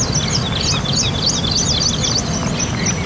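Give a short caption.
Small birds chirping.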